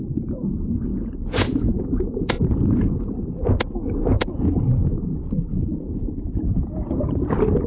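Muffled underwater sound from a camera held under the water of a swimming pool: a low churning rumble of water and bubbles, with a few sharp clicks. Near the end the camera breaks the surface and the full, bright sound of splashing water comes back suddenly.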